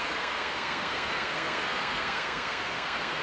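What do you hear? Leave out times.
Small waves breaking along a flat sandy shore, heard as a steady, even hiss of surf.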